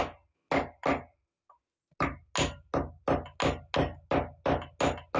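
Dried ginger (sukku) being pounded in a stone mortar with a pestle: sharp knocks at about three a second, a pause of about a second partway through, then a second run of strikes. The ginger is being lightly crushed so it will grind quickly in a mixer.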